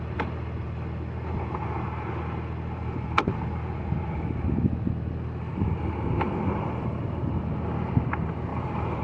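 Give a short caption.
A steady low motor hum.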